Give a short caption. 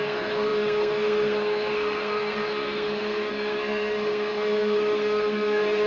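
Loud live rock band: a guitar drone holding one note over a pulsing lower note, inside a dense wash of distorted guitar noise.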